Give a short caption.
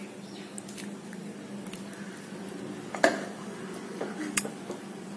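Thick chicken gravy being scooped from an aluminium pressure cooker onto a plate.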